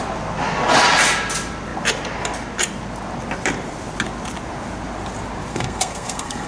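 Stand-fan parts being handled and fitted together: a short rustle about half a second in, then scattered light clicks and knocks of plastic and metal parts.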